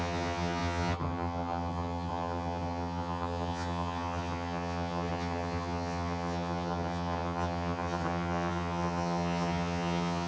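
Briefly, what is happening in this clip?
City street traffic: cars and taxis passing on a wet cobbled boulevard, a steady roar of engines and tyres.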